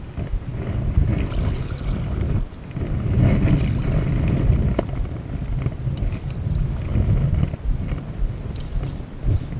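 Paddled small boat moving over a shallow, rippling river: water splashing and trickling around the hull and paddle, under a low, uneven wind rumble on the microphone.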